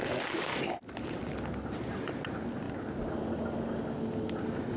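Footsteps crunching through dry fallen leaves for about a second, cut off suddenly, leaving a quieter steady outdoor hiss with a few faint clicks.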